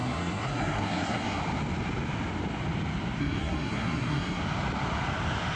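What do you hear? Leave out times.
Airbus A319 airliner's twin jet engines spooling up for take-off.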